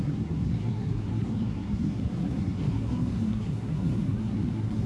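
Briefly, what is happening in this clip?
Boeing 777-300ER cabin noise: a steady low drone of the GE90 engines at low power during taxi.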